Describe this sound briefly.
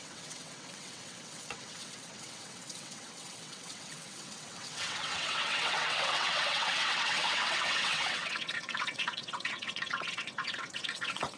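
Meat boiling hard in a clay pot, the water bubbling and spitting with many small crackles.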